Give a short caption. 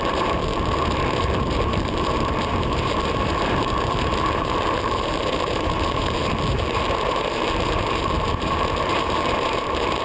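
Longboard wheels rolling fast on asphalt on a downhill run: a steady roar of the wheels on the road mixed with wind on the board-mounted microphone, dipping briefly a few times.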